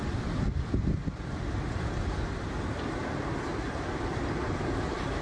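Tornado wind blowing hard, a steady, dense low rumble without breaks, the kind of freight-train-like noise a nearby tornado makes.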